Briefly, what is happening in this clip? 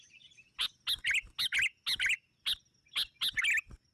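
Sooty-headed bulbuls (kutilang) calling in loud, rapid, chattering bouts broken by short pauses: an excited bulbul lure call (pikat) of the kind played to draw wild bulbuls in.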